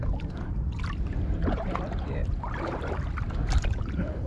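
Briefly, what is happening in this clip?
Water splashing and dripping as a nylon cast net is hauled up and handled in shallow water.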